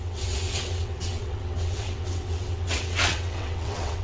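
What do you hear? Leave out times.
A few light metallic clicks from a hand wrench working a ball-joint nut, over a steady low hum.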